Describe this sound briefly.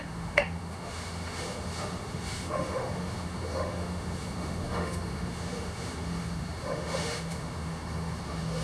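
Metal camp cookware clinking.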